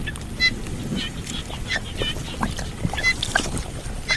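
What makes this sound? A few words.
animal calls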